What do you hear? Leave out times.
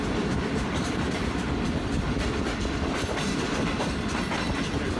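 Pakistan Railways Shalimar Express passenger coach running along the track: a steady rumble with the clickety-clack of its wheels over the rail joints, heard from an open coach window.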